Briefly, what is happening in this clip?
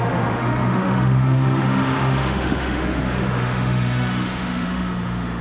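Road traffic.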